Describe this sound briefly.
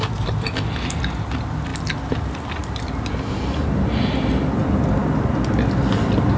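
Close-miked chewing and mouth sounds of a person eating steamed mussels in butter sauce, with many short, scattered clicks and smacks.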